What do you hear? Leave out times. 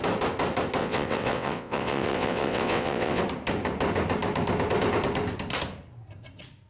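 Electric drill boring into the rusted hinge pin of an antique warming pan.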